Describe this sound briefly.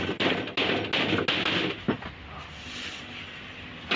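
Hammer blows tacking a wooden molding strip onto a plywood boat panel with nails.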